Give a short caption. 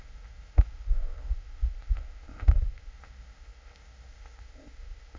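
Muffled underwater rumble as heard by a submerged camera, broken by irregular knocks and clicks.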